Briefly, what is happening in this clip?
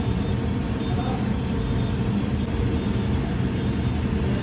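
Steady mechanical hum and rush of kitchen ventilation, with a constant mid-pitched tone over a low rumble.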